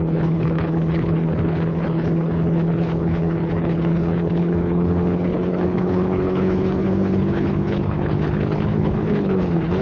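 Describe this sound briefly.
Motorcycle engine running at a steady pitch under way.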